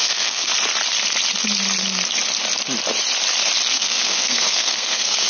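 Onions dropped into hot oil with curry leaves in an aluminium pot, sizzling steadily as they fry.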